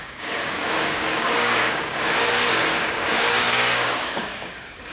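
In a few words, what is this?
power tool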